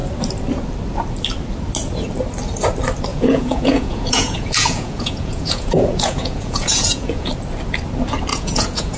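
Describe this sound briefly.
Close-up chewing of bamboo shoot soup.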